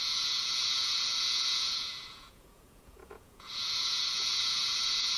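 Simulated sanding sound from the ESU LokSound 5L sound decoder of a 1:32 gauge 1 E 71 electric locomotive model: a hiss of air-blown sand lasting about two and a half seconds, fading in and out, then after a short gap a second hiss that runs on.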